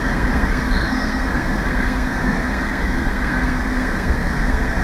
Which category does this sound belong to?
Soundscapes > Nature